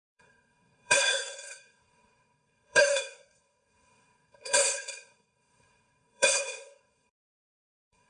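Coins dropped one at a time into a stainless steel can, each landing with a sharp metallic clink that rings on briefly: four drops, evenly spaced about every second and three-quarters.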